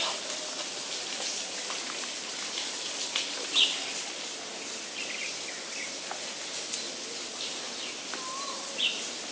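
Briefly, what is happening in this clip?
Small birds chirping in short, scattered calls.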